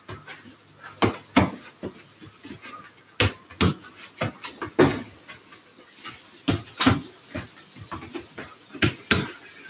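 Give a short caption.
A football being kicked and coming back off a rebound wall in a passing drill.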